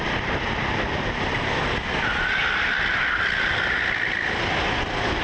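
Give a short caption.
Onboard sound of a Sodi racing kart at speed: its engine running hard close to the camera, mixed with steady wind rush, with other karts running close by.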